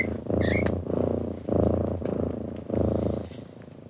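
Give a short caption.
Kitten purring steadily, the low rumble swelling and fading in a regular rhythm with each breath.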